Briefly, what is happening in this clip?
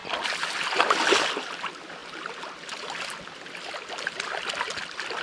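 A hooked chinook salmon thrashing and splashing in shallow river water over the steady run of the river.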